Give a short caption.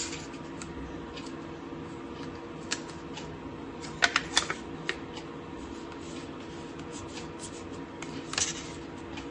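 Clear plastic wrapping being handled and peeled off a new flip phone: scattered sharp clicks and short crinkles of plastic over a faint steady hum.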